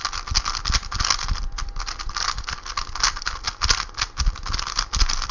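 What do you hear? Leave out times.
Boron-treated stickerless MoYu Weilong GTS2 3x3 speedcube, very lightly lubed, being turned rapidly: a continuous fast clatter of plastic layers clicking into place.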